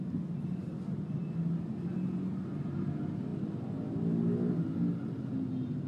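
Steady low background rumble, a little louder for a moment about three and a half seconds in.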